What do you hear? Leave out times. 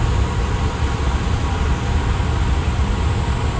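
JR Freight EF210 electric locomotive pulling a freight train away slowly: a steady hum of its cooling blowers and inverter, several steady tones over a low rumble, with the growl of its nose-suspended traction motors underneath.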